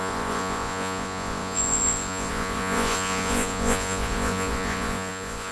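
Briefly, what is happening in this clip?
Flies buzzing in bouts.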